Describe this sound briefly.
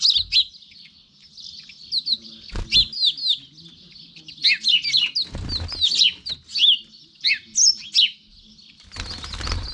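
House sparrows chirping over and over in short, quick calls, with a few brief bursts of wingbeats as birds fly onto and off the balcony.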